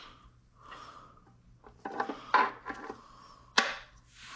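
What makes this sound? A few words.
breathing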